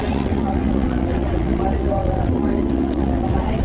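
Steady low rumble of a moving vehicle, heard from inside, with voices over it.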